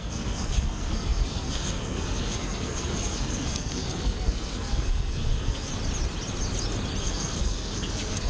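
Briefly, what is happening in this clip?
American goldfinches chirping and twittering, many short high calls scattered throughout, over wind rumbling on the microphone.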